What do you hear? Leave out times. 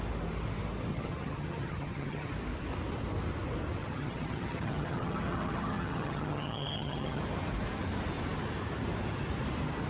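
Steady city road traffic: cars and other vehicles running past on a busy avenue.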